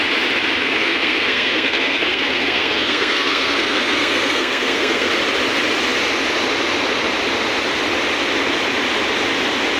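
Heavy water discharge through a dam's open spillway gates: a steady, loud rush of falling and churning water.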